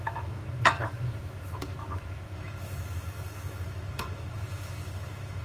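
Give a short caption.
Ladle and bowls clinking as rice porridge is served from the pot: scattered light knocks.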